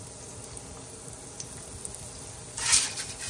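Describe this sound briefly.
Donut dough frying in shallow oil in a cast iron skillet: a steady low sizzle, with several short, louder bursts of sizzling as donut holes are dropped into the hot oil.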